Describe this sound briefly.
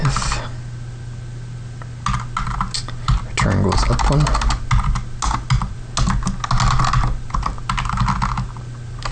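Typing on a computer keyboard.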